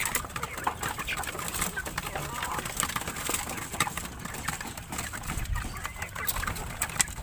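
Philippine native chickens in a wooden coop giving soft, short clucks while being handled, among many light taps and knocks against the slats.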